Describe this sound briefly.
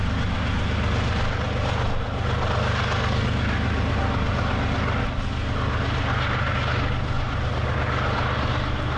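Diesel locomotives of a double-stack container train working hard up a grade.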